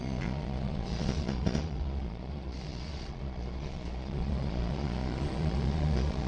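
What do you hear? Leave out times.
Scania L94UB Solar bus on the move, heard from inside the saloon: its nine-litre five-cylinder diesel runs under load with the engine note rising and falling, over road noise and frequent small knocks and rattles from the bodywork and fittings.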